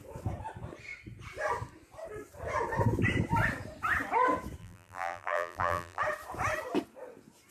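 Dog giving a string of short, high yelping barks, each falling in pitch, about a dozen in two quick runs, after a low rumble at the very start.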